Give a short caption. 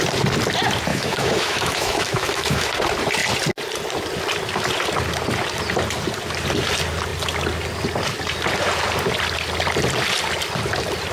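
Kayak paddles dipping and splashing, with water lapping against the plastic hulls of sit-on-top kayaks: many small, irregular splashes and knocks over a steady wash of water.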